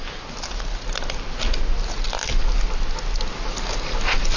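Fixed-blade fillet knife cutting a king salmon fillet away from the backbone: scattered small crackling clicks as the blade runs over the bones, with one sharper click about halfway through.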